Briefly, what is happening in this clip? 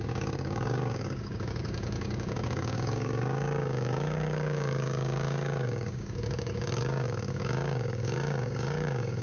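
Off-road buggy engine revving in rising and falling surges as it claws up a steep hill.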